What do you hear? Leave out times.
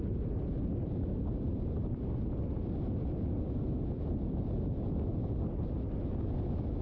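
Car driving: a steady low rumble of road and wind noise.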